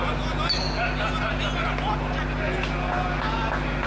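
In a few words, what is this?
cricket bat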